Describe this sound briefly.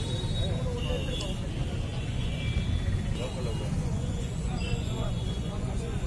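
Outdoor street noise: a steady low rumble of road traffic under indistinct voices of men talking.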